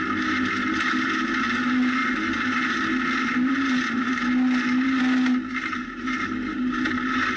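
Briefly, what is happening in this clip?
Rally car's engine running hard at high revs, heard from inside the cabin over steady gravel and tyre noise.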